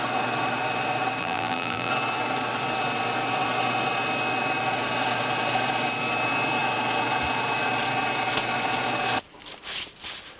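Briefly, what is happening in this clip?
Small shop dust collector's blower running steadily, a high whine over a low hum, sucking sawdust off the floor through 4-inch flexible hoses.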